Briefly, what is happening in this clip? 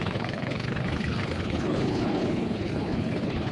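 Side-by-side UTV engine running under way, heard from on board, its note climbing and dropping several times as the vehicle speeds up and slows on a dirt track.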